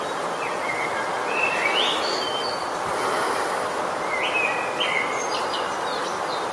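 Birds calling in short, high whistled notes that step up and down in pitch, in two bursts, over a faint steady outdoor background noise.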